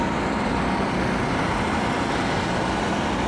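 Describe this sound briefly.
Steady low rumble of vehicle engines under even outdoor background noise, with no single event standing out.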